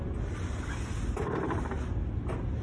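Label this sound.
wooden boards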